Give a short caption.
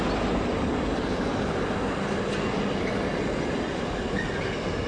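A train running past on the line, a steady, loud rumble of wheels on rail that holds for the whole stretch.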